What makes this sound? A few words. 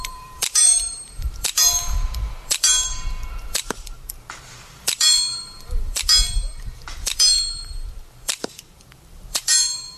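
pistol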